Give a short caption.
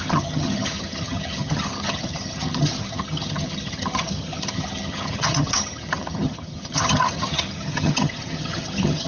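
Plastic dashboard trim of a first-generation Toyota Vios being worked loose by hand.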